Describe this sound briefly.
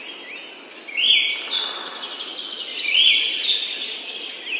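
A dense chorus of many birds chirping and trilling.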